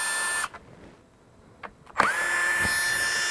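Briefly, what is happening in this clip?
Power drill-driver backing out door-panel screws in three short runs, each rising quickly in pitch to a steady whine; the last run is the longest.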